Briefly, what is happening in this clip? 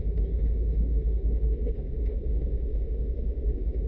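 Mercedes G500's V8 running at low speed as the vehicle crawls along a rough dirt track, a steady low rumble.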